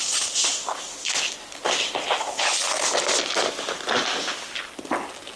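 Irregular clicks, scrapes and rustling of hands handling a foam flying wing, as the LiPo battery is slid a few millimetres back in its bay to shift the centre of gravity.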